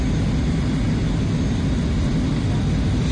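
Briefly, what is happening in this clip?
Airliner cabin noise heard from a passenger seat: the jet's engines and airframe make a steady low rumble that neither rises nor falls, with no spool-up for takeoff.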